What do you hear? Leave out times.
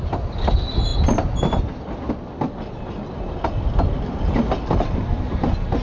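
Narrow-gauge Double Fairlie steam locomotive and its coaches rumbling past close by, the wheels clicking over the rail joints more and more as the train draws level.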